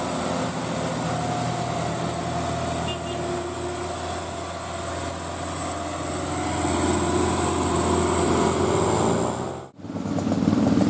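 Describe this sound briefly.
Diesel engine of a heavily loaded Mitsubishi Canter dump truck running steadily under load as it climbs a steep grade.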